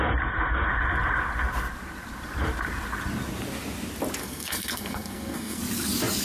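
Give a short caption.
Canoe being paddled: water gurgling and trickling around the paddle and hull.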